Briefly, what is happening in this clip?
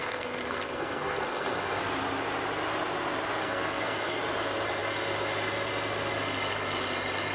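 Heavy diesel machinery, a Cat 245B excavator and a rock crusher, running together in a loud, steady mechanical din with several steady engine tones.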